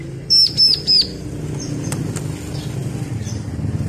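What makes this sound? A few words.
prinia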